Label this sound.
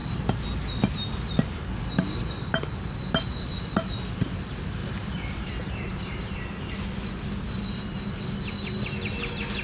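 stake driving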